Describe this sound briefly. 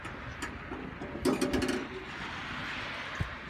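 Steel tailgate of a tipping farm trailer being unlatched and swung open.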